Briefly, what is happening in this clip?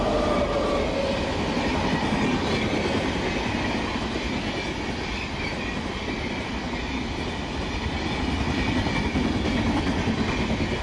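Express train hauled by an electric locomotive passing at speed.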